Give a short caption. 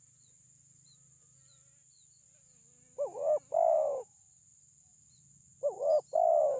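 Spotted dove cooing loudly, seven short phrases of two or three rolling coo notes each.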